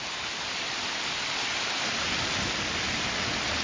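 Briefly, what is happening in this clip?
Geyser erupting.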